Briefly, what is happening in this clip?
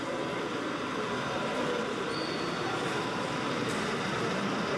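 Steady ambience of a busy hall: voices of many people talking, mixed with the running of HO-scale model trains on the layout.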